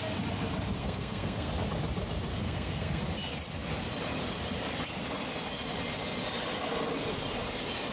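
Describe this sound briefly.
Autorack freight cars rolling past close by: a steady loud rumble of steel wheels on the rails with a high hiss over it, and a few sharper clacks from the wheels at intervals.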